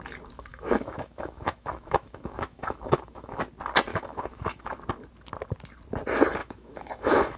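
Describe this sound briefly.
Close-miked chewing of crispy fried cutlet and cold spicy noodles: irregular crunching and wet chewing, mouth close to the microphone.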